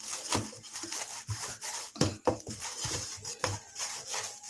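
Hands kneading a soft, oiled dough of rice flour and gram flour in a stainless steel bowl: irregular soft knocks and rubbing as the dough is pressed and turned against the steel.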